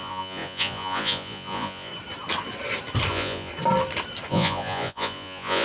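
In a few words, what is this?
eating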